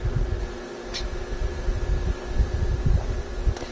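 Wind buffeting the microphone outdoors: an uneven low rumble that rises and falls in gusts, over a faint steady hum.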